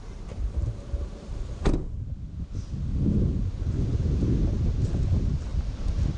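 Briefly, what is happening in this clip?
Wind buffeting the camera's microphone.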